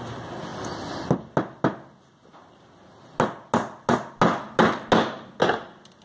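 Hammer driving small galvanized flat-head nails into a wooden beehive frame: three quick strikes, a pause, then seven steady strikes at about three a second.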